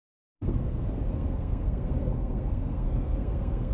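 Steady low rumble of road and engine noise inside a truck cab while driving. It starts abruptly about half a second in, after a moment of silence, and stops abruptly at the end.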